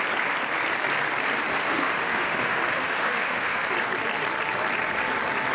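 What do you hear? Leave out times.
Audience applauding steadily.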